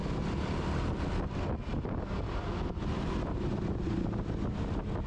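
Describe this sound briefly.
Steady riding noise from a motor scooter in city traffic: wind buffeting the action camera's microphone, mixed with the engine and passing traffic.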